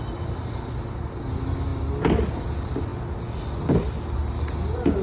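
Footsteps on wooden deck boards over a steady low rumble, with two louder knocks about a second and a half apart.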